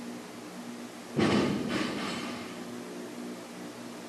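A 45-pound barbell loaded with 35-pound plates is dropped from overhead onto a rubber gym floor. It lands with one heavy thud about one and a half seconds in and bounces once, more softly, half a second later, and the clang dies away.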